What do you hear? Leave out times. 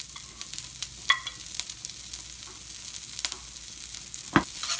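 Chopped leek sizzling in sesame oil in a nonstick frying pan, the sizzle growing louder as the oil heats, while a silicone spatula stirs it with small clicks and scrapes.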